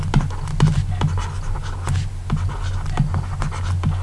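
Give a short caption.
A stylus writing by hand on a tablet: faint, irregular scratches and small ticks of the pen strokes, over a steady low hum.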